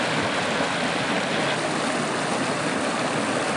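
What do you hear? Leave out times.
Shallow rocky mountain stream flowing and splashing over stones in small cascades, a steady water noise.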